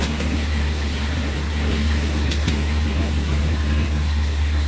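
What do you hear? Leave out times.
A steady low machine hum, with a few light clicks and taps now and then.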